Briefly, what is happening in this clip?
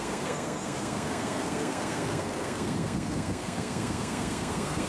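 Steady rushing of the Muko River in flood, a broad continuous roar of fast, churning floodwater.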